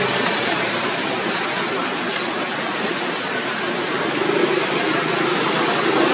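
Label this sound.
forest ambience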